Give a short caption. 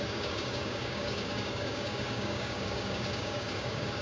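Steady mechanical hum and rumble.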